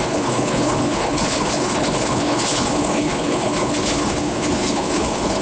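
Feed pellet cooler and the machines of the pellet line running: a steady mechanical hum with a fan's rushing air under it, while pellets pour out of the cooler's discharge.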